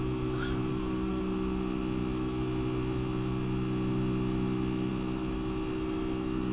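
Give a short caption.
Boeing 757-200's turbofan engines running at climb power just after takeoff: a steady drone with several held low tones, heard inside the cabin beside the wing.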